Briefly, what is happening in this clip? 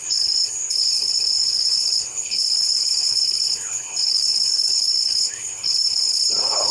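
Night insects trilling loudly.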